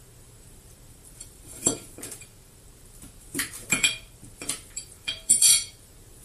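Cutlery clinking and scraping against a plate in a string of short knocks, the sharpest near the end, as cooked chicken is worked off the bone.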